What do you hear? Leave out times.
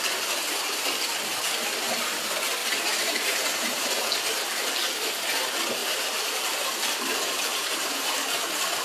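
A jet of water gushing steadily into a shallow, half-filled tiled pool, splashing as it lands.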